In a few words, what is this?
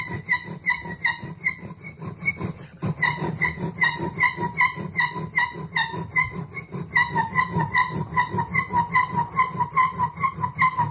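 bow drill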